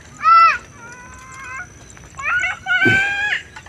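Animal calls: a short arched cry about half a second in, then longer drawn-out calls held at a steady pitch.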